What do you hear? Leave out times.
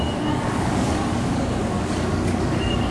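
Steady low rumble and hum of a moving escalator in an underground subway station.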